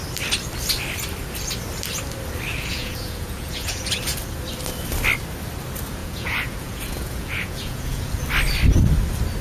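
Scattered short chirps and calls from house sparrows and European starlings, with a few faint clicks among them. About eight and a half seconds in comes a brief low buffeting thump, the loudest sound.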